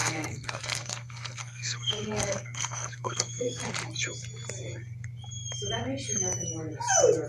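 A dog moving about on its bed and nosing at toys, with small clicks and rustles, over soft background voices and a steady low hum. About six and a half seconds in comes a short falling vocal sound, the loudest moment.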